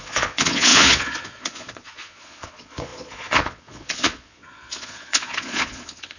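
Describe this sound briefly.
Handfuls of loose scrap electrical cables tossed into a plastic crate, rustling and clattering with many short irregular knocks and clicks.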